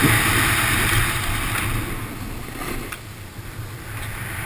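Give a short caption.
Snowboard sliding down a ski slope, its base and edges scraping over hard, chopped snow, with wind rumbling on the helmet camera's microphone.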